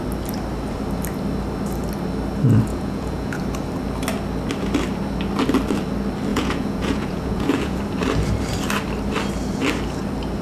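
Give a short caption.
Close-up chewing and crunching of small crunchy honey graham cracker snacks (Teddy Grahams), with scattered crisp cracks as they are bitten and chewed.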